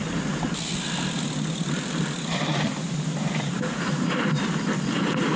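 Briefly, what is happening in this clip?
Mountain bike rolling slowly over a dirt trail, its tyres crunching on loose dirt, with a few sharp clicks from the bike.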